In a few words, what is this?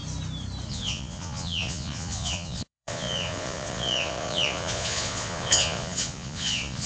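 chicks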